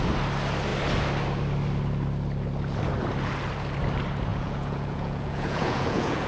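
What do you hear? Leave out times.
Shallow surf washing around the feet.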